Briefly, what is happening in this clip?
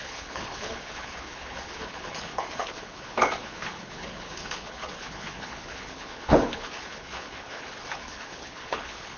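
Bicycle parts and tools being handled on a workbench.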